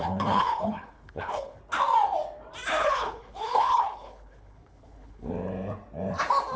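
A baby laughing in a string of short bursts, with a brief pause about two-thirds through before another run of laughter near the end.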